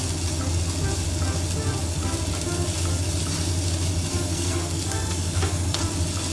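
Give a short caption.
Sliced onion and red bell pepper sizzling in a nonstick frying pan as they are stirred and tossed with chopsticks.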